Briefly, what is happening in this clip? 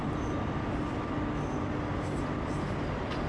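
Passenger train rolling alongside the platform.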